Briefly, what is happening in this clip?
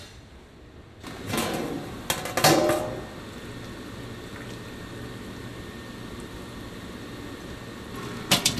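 Metal kitchen clatter: a mesh strainer and large steel bowls knocking and scraping while braised pig's trotters are handled.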